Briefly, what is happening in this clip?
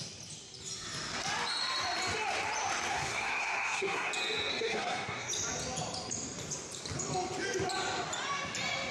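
Echoing sounds of a basketball game on a hardwood gym floor: the ball bouncing repeatedly amid players' and spectators' voices.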